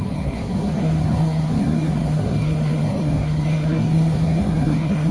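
A vehicle engine idling steadily at an unchanging pitch.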